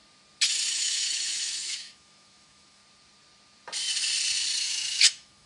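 The homemade electric retractable landing gear of a DJI F550 hexacopter whirring twice, about a second and a half each time, as the legs swing down and then back up. The second run ends in a short click.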